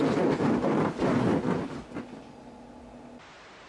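Bedding and clothes rustling loudly as a person sits up and climbs out of bed, a quick run of irregular rustles that dies away after about two seconds into faint hiss.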